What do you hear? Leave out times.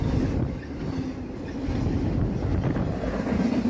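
Intermodal freight train of flatcars carrying truck trailers rolling past close by at speed.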